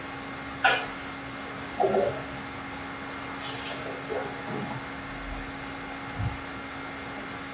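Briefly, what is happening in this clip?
Steady hum with one constant low tone.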